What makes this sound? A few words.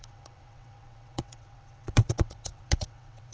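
computer keyboard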